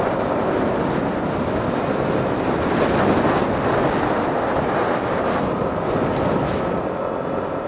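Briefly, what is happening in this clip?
Yamaha 155cc scooter engine idling in traffic at a stop.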